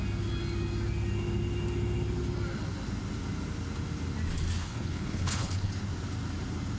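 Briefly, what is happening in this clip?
LiAZ 5292.67 city bus on the move, heard from inside the cabin: a steady low rumble of its YaMZ-53624 compressed-natural-gas engine and drivetrain.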